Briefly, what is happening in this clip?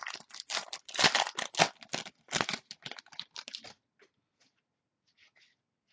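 Packaging of a trading-card box being torn open and crinkled by hand.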